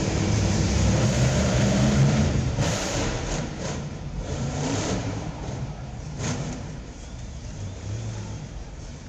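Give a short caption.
Monster truck's supercharged V8 engine revving hard and easing off in repeated waves as the truck drives and spins on the dirt.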